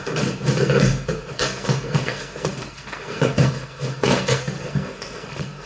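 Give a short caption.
A cardboard shipping box being worked open by hand with a small metal tool: irregular scraping, rustling and clicking of cardboard and tape.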